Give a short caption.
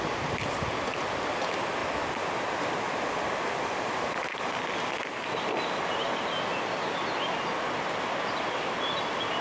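Outdoor ambience of a rainy roadside: a steady hiss with scattered faint ticks.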